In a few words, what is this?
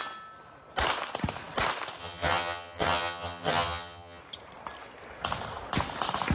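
handgun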